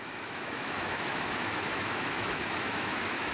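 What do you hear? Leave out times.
Ocean surf.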